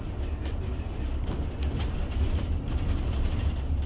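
City bus heard from inside the cabin: a steady low rumble of engine and road noise, with a few light clicks and rattles.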